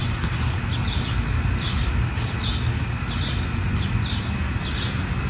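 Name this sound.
bird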